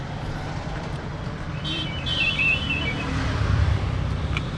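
Steady low rumble of street traffic, swelling about three and a half seconds in, with a short high-pitched sound near two seconds in.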